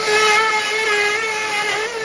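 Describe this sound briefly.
Hand-held DeWalt router cutting along an oak edge.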